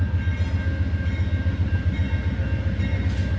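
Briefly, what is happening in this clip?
Diesel locomotive of an Amtrak passenger train, a P42DC, running with a steady low drone as it approaches slowly.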